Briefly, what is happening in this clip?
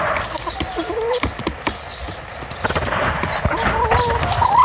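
Ex-caged laying hens clucking, with short wavering calls, while they peck sunflower seeds from a plastic tray of water, their beaks tapping and clicking on the tray.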